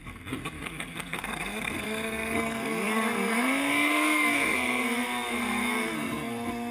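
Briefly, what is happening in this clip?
BMW S1000RR sportbike's inline-four engine running and revving.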